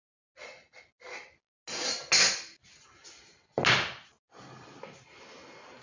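A wooden block and a metal try square handled on an MDF board: a few light rubs, two sharp knocks as they are set down (the first the louder), then a faint scraping as the block slides along the board.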